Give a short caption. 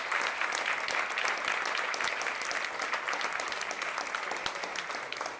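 An audience applauding.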